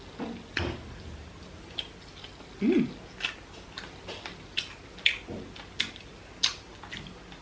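Close-up eating sounds: chewing grilled mackerel with scattered short wet clicks and mouth smacks, while fingers pick thin bones out of the fish. A brief low hum of the voice comes about a third of the way in.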